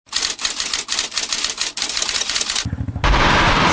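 A quick, even run of typewriter-like clicks, about seven a second, that stops just under three seconds in. A brief low hum follows, then a sudden switch to a louder, steady rumbling noise near the end.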